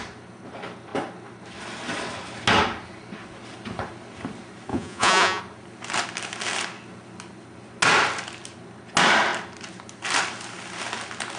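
Sealed plastic packing air pillows bursting: four sharp, loud pops a few seconds apart, with plastic crinkling and crackling between them.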